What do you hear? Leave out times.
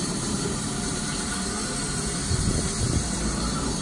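Steady hissing, rushing noise at an even level.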